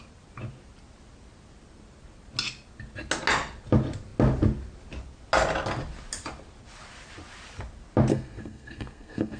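An alloy carburettor body and small metal carburettor parts clinking and knocking as they are handled and set down on a workbench mat: a quick run of sharp clinks from about two and a half to six and a half seconds in, another near eight and a half, and light ticks between.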